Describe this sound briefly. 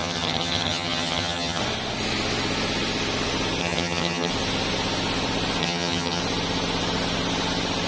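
Taiwanese band sawmill running steadily, its drive and blade giving a constant machine hum while it rips durian wood into beams.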